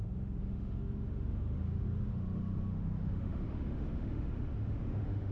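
Side-by-side utility vehicle's engine running as it is driven, a steady low drone.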